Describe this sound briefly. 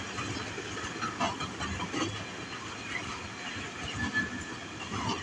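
Freight train of empty flat and stake wagons rolling past: a steady rumble of steel wheels on rail with scattered clicks and high wheel squeal.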